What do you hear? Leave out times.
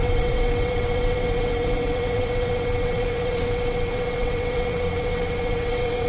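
Electric potter's wheel motor running, a steady hum held at one pitch while the wheel spins.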